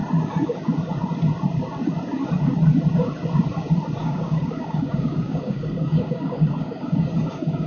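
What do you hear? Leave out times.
Airliner cabin noise in flight: a steady low rumble of the engines and airflow through the fuselage.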